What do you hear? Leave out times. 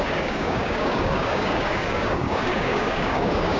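Wind blowing on the microphone of a motorboat under way, mixed with water rushing along the hull.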